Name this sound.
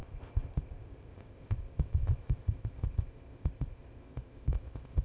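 screen tapping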